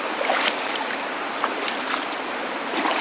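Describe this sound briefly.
River current running and rippling around a wading angler's legs, with frequent small splashes and water slaps.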